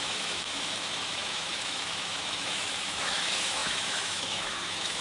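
Spiced onion gravy sizzling steadily in a metal wok-shaped pan as fried fish pieces are stirred back into it with a metal spoon.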